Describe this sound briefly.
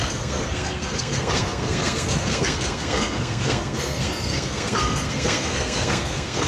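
Container freight train's wagons rolling past close by: a steady rumble with the wheels clacking irregularly over the rails.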